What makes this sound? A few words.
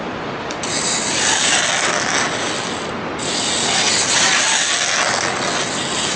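leaves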